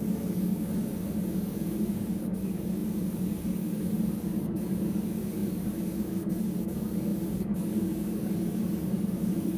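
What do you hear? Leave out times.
Air-fed gravity-cup spray gun hissing as it sprays paint.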